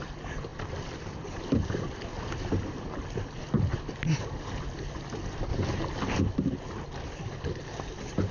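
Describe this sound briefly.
Rough river water rushing steadily around a kayak.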